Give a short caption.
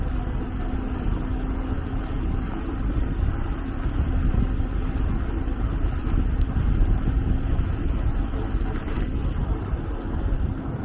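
Wind buffeting the microphone of a handlebar-mounted camera on a moving bicycle.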